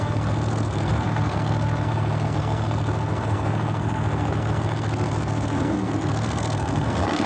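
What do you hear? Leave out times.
Two drag-racing Camaros' V8 engines, one of them supercharged, idling steadily at the starting line.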